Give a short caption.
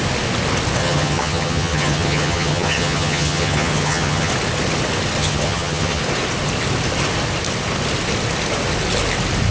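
Steady downpour of rain with scattered sharp ticks of individual drops striking a surface.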